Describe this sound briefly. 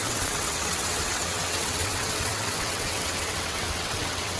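Small creek waterfall pouring over rock ledges into a pool: a steady rush of falling and splashing water.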